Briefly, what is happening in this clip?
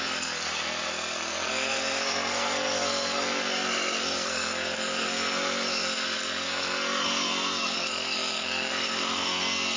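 Petrol brush cutter running steadily while cutting tall grass, its engine note wavering a little as the blade meets the grass.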